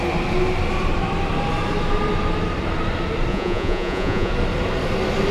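Electric train traction motors whining, the tones climbing slowly in pitch as the train picks up speed, over a steady low rumble.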